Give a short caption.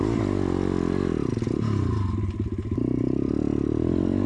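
Dirt bike's single-cylinder engine, heard from the rider's seat, revving up and down over and over as it is ridden along a rough forest trail.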